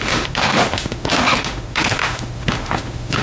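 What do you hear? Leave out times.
Wooden floorboards creaking and squeaking under weight: a long, unbroken run of irregular creaks, some sharp and short, some drawn out.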